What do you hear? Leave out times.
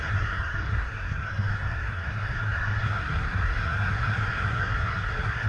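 Wind rushing over an action camera's microphone during a paraglider flight.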